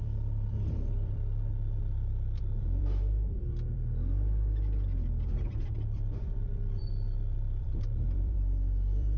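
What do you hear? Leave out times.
Compact wheel loader's engine running, heard from inside the cab, its pitch rising and falling as the machine is driven and the bale clamp is worked. A few short sharp clicks are heard along the way.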